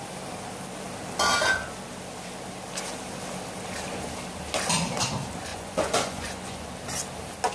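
Steel spoon scraping and clinking against a wide metal pan while fried onions and coriander are stirred through a mutton masala gravy: about half a dozen separate knocks and scrapes, spread over the few seconds.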